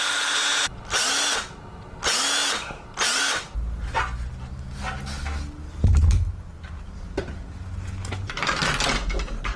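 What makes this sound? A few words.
drill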